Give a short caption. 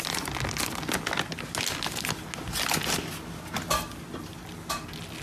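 Plastic bag of shredded cheese crinkling as it is squeezed and shaken out over a bowl of macaroni.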